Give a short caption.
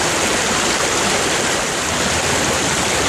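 Steady rushing and rippling of a shallow creek's flowing water.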